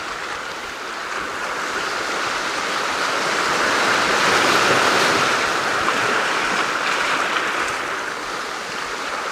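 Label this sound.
ocean waves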